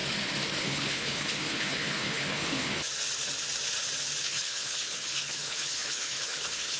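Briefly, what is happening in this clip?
Twin-shaft industrial shredder running, its cutter discs tearing and crinkling a sheet of aluminium kitchen foil, giving a steady hissing, rustling noise over the machine's hum. The sound shifts abruptly a few times.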